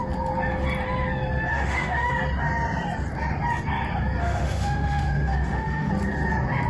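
Domestic fowl calling in the background: overlapping pitched calls that waver, with a few faint clicks as a metal fork cuts the sticky rice cake on its banana leaf.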